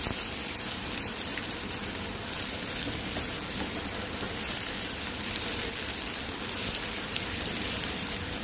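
Cornflake-coated egg fingers sizzling as they fry in hot oil in a pan: a steady crackling hiss that cuts off suddenly at the end.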